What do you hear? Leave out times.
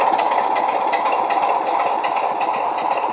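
Heljan OO gauge Class 27 model's ESU LokSound 5 decoder playing Legomanbiffo's recorded Class 27 Sulzer six-cylinder diesel sound through the model's small speaker as the locomotive pulls away.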